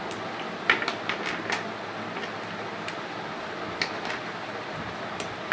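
Small plastic flower-shaped building blocks clicking as they are pressed together and handled: a quick cluster of clicks about a second in, then single clicks near four and near six seconds, over a steady background hiss.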